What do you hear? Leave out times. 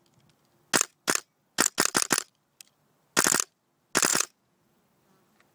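Gas-blowback airsoft rifle converted to run on high-pressure air, firing semi-automatically.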